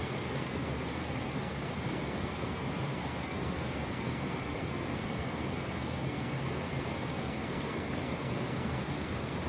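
Waterfall and fast river current rushing: a steady, loud wash of noise that holds even throughout.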